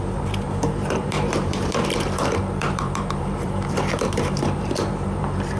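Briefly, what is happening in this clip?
Small hard-plastic toy cookware being handled: a green toy pot with its lid is picked up, turned over and set down on a cloth, giving light, irregular plastic clicks and taps. A steady low hum runs underneath.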